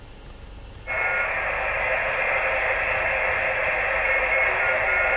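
Yaesu FT-857D transceiver's speaker, nearly quiet at first. About half a second in, a steady, thin hiss of band noise opens up as the set switches from a squelched 2 m FM channel to 7.093 MHz lower sideband on 40 metres. The hiss carries a few faint brief tones, and the band noise is weak, not even reaching S1 on the meter.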